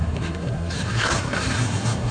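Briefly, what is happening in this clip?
Paper pages of a small colouring book being handled and turned.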